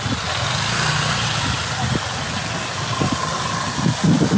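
Motor scooter engines idling and running in a crowded street, a steady low hum of many small engines, swelling louder about four seconds in.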